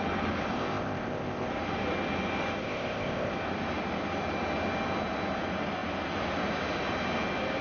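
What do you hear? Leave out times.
Jet airliner engines running, a loud steady noise with faint high whining tones held throughout.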